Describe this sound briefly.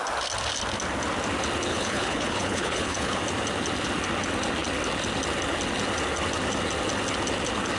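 Garden-railway model train running along its track, heard from a camera riding on board: a steady mechanical rumble of wheels on rail and drive, with a steady high whine and faint regular clicks.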